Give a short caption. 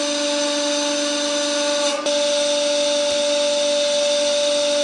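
Hydraulic press running, its pump motor giving a steady hum that shifts slightly in pitch a few times, as the ram crushes objects. A few sharp cracks and snaps are heard as things give way under the press.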